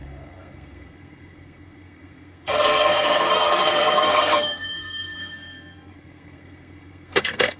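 Old telephone's mechanical bell ringing: one rattling ring of about two seconds, starting nearly three seconds in, whose tone lingers and fades over the next second. Two short sharp taps follow near the end.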